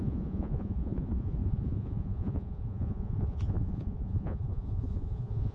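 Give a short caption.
Wind buffeting the microphone of a camera on a moving bicycle: a steady low rumble, with a few faint clicks now and then.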